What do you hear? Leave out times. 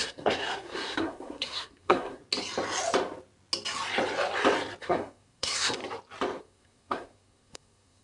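A spatula stirring and scraping thick rice-milk pudding in a steel pot.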